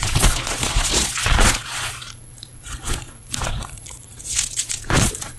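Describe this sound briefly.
Close-miked ASMR handling: a string of small metal coins is rubbed and shaken against a microphone grille by gloved hands, giving crackly scratching and clicking.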